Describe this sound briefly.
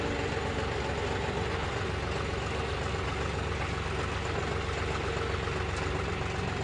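John Deere 5210 GearPro tractor's three-cylinder diesel engine running steadily on the road while towing a loaded trolley.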